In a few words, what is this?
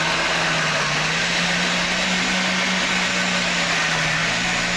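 blender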